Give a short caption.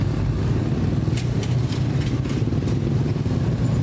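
Road traffic, mostly motorcycles and cars passing by, a steady low rumble of engines and tyres.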